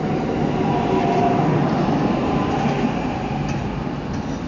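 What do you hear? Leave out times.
Electric commuter train pulling out of a station, its motor whine rising in pitch as it speeds up.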